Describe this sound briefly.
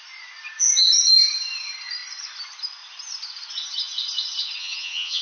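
Birdsong.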